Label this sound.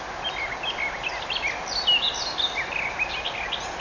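birds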